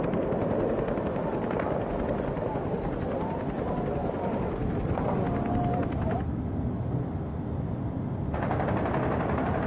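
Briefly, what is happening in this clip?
Dense, continuous automatic gunfire from many weapons at once, a crackle of overlapping shots and bursts with no real pause.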